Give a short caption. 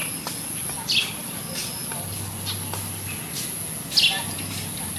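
Outdoor ambience: short, scattered bird chirps over a steady hiss and a faint high, steady whine.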